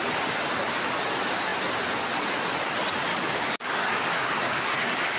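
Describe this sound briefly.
Steady rain pouring down, a continuous even hiss.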